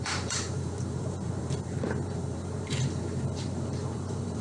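Eggs being cracked against a bowl for an egg wash: two quick sharp taps, then a single tap about two seconds in and a few faint ticks, over a steady low hum.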